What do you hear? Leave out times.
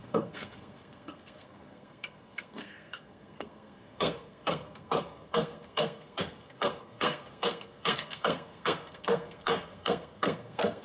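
Small axe chopping and paring a green birch billet on a wooden chopping block.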